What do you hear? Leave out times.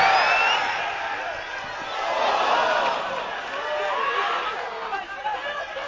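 Shouting voices of a small football crowd and players at an outdoor ground.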